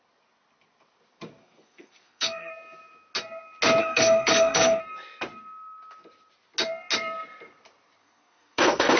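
Hammer blows on a hand-held steel punch set on a seized bolt of an aluminium throttle body held in a vise. About a dozen sharp metallic strikes come in bursts, each leaving a short ring, fastest around the middle and again near the end. The bolt is stuck tight.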